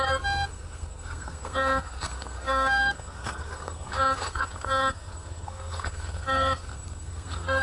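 White's DFX metal detector giving short, buzzy multi-tone beeps, about eight, roughly one a second, as its coil is swept over the ground and picks up targets.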